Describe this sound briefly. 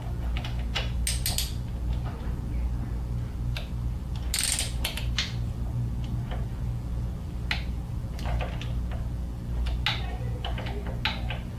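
Hand ratchet and metal socket tools working bolts on an engine: scattered ratchet clicks and a few louder metal clinks, over a steady low hum.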